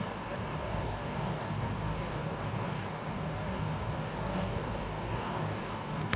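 Steady background hiss and low hum with a thin, steady high-pitched whine; a couple of faint clicks near the end.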